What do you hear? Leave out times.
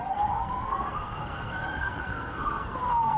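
Emergency vehicle siren wailing.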